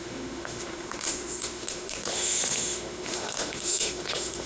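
Crinkling and sharp plastic clicks as a Kinder Joy's plastic egg half is handled and its foil seal peeled off, with a brief crinkly hiss about halfway through.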